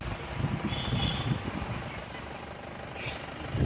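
Low, uneven rumble of wind buffeting the microphone, swelling near the end; no bangs or blasts.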